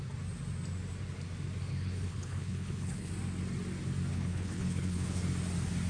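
Motorbike engine running with a steady low rumble, getting louder about four seconds in.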